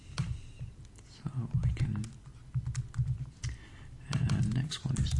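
Computer keyboard typing: separate keystroke clicks at an uneven pace with short pauses between them, as digits are entered one by one.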